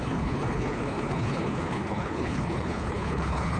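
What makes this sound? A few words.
diesel engine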